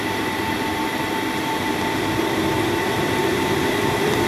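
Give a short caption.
Jet airliner engines and airflow heard from inside the passenger cabin while taxiing: a steady hum with several fixed whining tones.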